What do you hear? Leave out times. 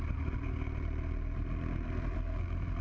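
Onboard sound of a racing kart's four-stroke engine running at speed with wind noise.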